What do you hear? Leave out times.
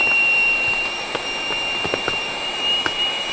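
Small handheld electric air pump running, inflating a packraft chamber through its valve with a steady high whine.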